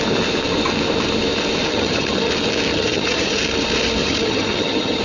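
Lift-arc DC TIG welding arc on thin sheet steel: a steady, quiet hiss with a faint steady tone under it, as a small-diameter filler rod is fed in.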